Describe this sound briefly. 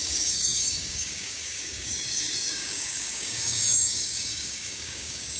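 Freight train of tank cars and covered hopper cars rolling past.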